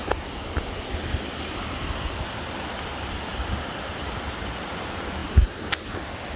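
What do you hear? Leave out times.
Steady rush of a rocky creek running over rapids.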